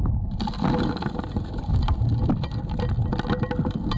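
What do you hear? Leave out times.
Suction gold dredge heard from underwater at its nozzle: a muffled, pulsing rumble of the dredge running, with gravel and stones clicking and knocking as they are sucked up and shifted.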